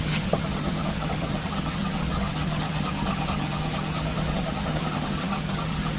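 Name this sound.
pencil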